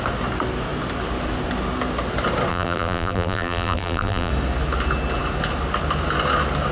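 Light, scattered clicks and taps of kitchen utensils over a steady low hum.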